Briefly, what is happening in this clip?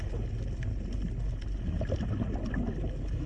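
Muffled underwater rumble heard through a camera's waterproof housing.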